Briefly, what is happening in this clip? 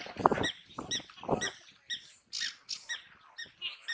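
African wild dogs twittering.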